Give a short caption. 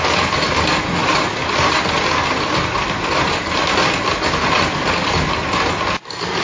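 Electric hand mixer running steadily, its beaters creaming butter and icing sugar in a glass bowl.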